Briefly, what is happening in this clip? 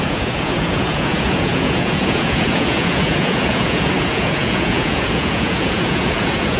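Wind rushing over the microphone together with the wash of sea surf: a steady, unbroken roar with gusty low rumbles.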